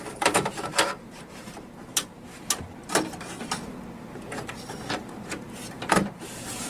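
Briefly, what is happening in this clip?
Irregular clicks, taps and light scrapes as a WiFi card and its metal bracket are worked into a motherboard slot inside a metal desktop PC case.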